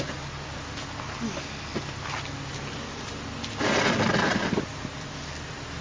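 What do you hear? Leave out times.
A few sharp knocks and clicks.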